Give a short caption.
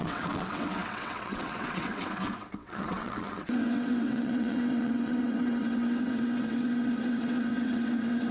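Countertop blender running on fruit and juice.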